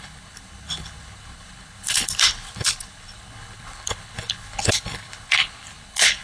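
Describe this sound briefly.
Laser-cut plywood kit parts being pushed out of their sheet and handled. Scattered sharp wooden clicks and snaps.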